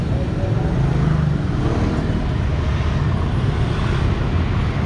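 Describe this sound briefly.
Steady street traffic dominated by passing motorbikes, a continuous engine and tyre rumble.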